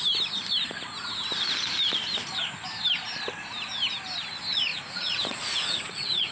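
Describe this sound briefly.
Chickens feeding: a continuous stream of short, high, falling peeps, with occasional lower clucks and a few sharp taps.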